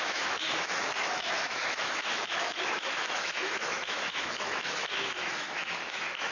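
Theatre audience applauding, steady and loud.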